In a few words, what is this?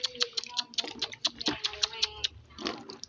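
clicking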